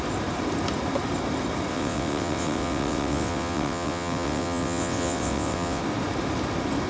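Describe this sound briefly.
Cabin noise of a vehicle driving slowly along a dirt trail.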